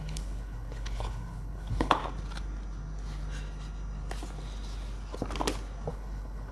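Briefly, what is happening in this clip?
Handling noise as a Nike Victori One foam slide sandal and its paper packing are turned over in the hands: a few light taps and rustles, over a steady low hum.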